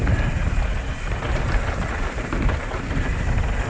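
Mountain bike rolling fast downhill on a dirt trail: tyres crunching over the ground and the bike rattling, under a low rumble of wind on the microphone.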